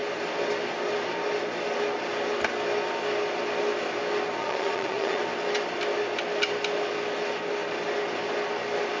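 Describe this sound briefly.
A DeWalt cordless drill run in several bursts, driving screws on a cut-off saw's housing.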